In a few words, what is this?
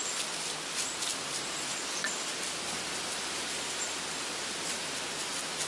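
forest ambience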